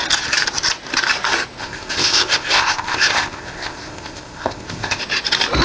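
Cardboard packaging scraping and rustling as a small circuit board is worked out of its tight paper sleeve box, in irregular bunches of scratchy rubbing, with a dull knock near the end.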